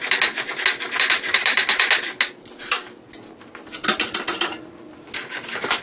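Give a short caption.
Hand tools and metal hardware clinking and clicking in a workshop, with scattered single knocks.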